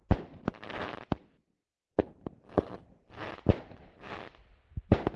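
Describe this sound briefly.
Consumer fireworks battery (cake) firing a rapid series of shots. Sharp launch bangs and aerial bursts follow one another with crackling between them.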